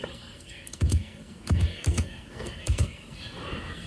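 Computer keyboard keys being typed: a handful of short, irregularly spaced keystrokes as a search word is entered.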